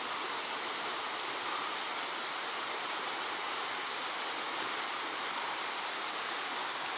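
Fast current rushing through a narrow rock channel, with small rapids of white water: a steady, even rush of water.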